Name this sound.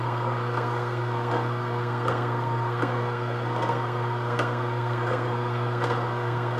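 juicer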